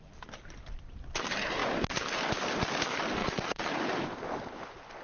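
Shotguns firing at ducks overhead: about three loud blasts a second or so apart, starting about two seconds in, over a loud rushing noise that begins abruptly just before them and fades after the last shot.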